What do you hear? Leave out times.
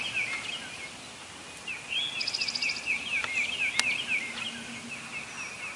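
Wild turkey gobblers gobbling.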